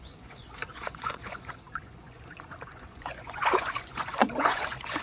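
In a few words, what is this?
water splashing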